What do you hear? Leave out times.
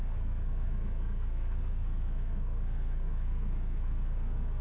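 A 4x4's engine idling steadily with the vehicle stopped.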